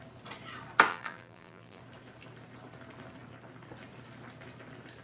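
Eating utensils clinking against bowls and dishes at a meal: a sharp clink right at the start and a louder one about a second and a quarter in, then only faint small clicks.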